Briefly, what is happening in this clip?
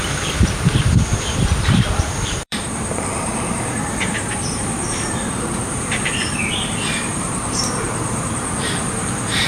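Garden ambience.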